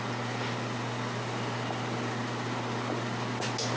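Steady low background hum, like a fan or air-handling unit running in a workshop, with two sharp clicks close together near the end.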